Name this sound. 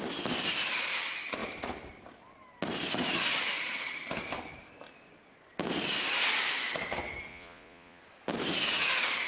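fireworks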